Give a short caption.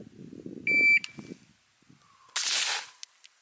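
A low rustle.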